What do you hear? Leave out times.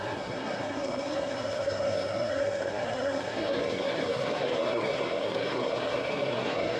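Two vacuum cleaners, an Electrolux UltraFlex canister and a Kirby G2000 upright, are switched on for a suction tug of war over a piece of pipe between their nozzles.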